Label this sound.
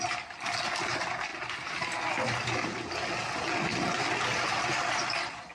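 ice bath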